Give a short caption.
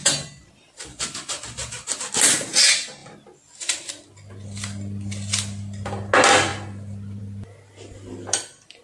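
Kitchen knife cutting a red onion, with irregular sharp clicks and scrapes as the blade meets the stainless steel chopping board.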